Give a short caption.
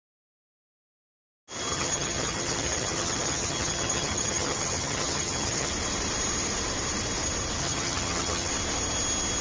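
Engine-room noise of a cargo ship's main diesel engine running.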